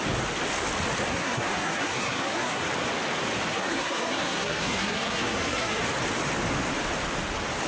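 Fast, storm-swollen river water rushing and churning through a rapid around a kayak, with wind on the microphone. The rush grows louder about four and a half seconds in.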